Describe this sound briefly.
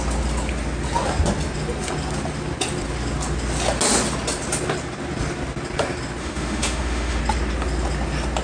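Crumpled plastic water bottle squeezed and handled, giving scattered sharp crackles and clicks.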